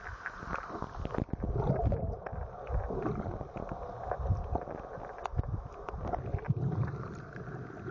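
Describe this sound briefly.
Underwater sound picked up by a submerged camera: steady muffled water noise with gurgling and scattered clicks.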